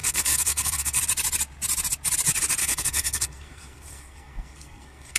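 Aerosol can of primer spraying onto a welded car sill: a rapidly fluttering hiss with two short breaks, stopping about two-thirds of the way in. Near the end a heat gun switches on with a steady blowing noise.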